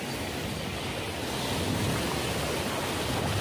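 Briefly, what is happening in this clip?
Small waves washing and breaking in the shallows: a steady rushing noise, heaviest in the low end.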